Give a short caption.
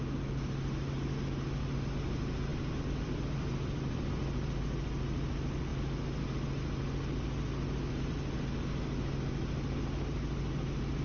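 Bell helicopter's engine and rotor heard from inside the cabin: a steady, loud drone with a strong low hum that holds unchanged.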